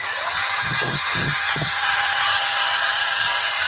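SKIL battery-powered electric chainsaw spinning up and running, the motor's whine rising in pitch just after the start and then holding steady. A few low thumps come in the first two seconds.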